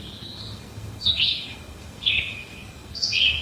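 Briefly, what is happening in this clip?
Several woodland birds singing.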